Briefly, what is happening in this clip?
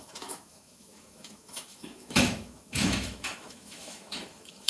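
Kitchen handling noises: scattered knocks and clunks of things being picked up and set down while butter is fetched.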